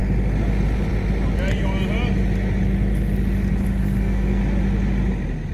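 Kubota compact track loader's diesel engine running steadily with a low hum, which drops off shortly before the end.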